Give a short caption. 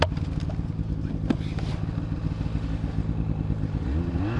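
Snowmobile engine idling steadily.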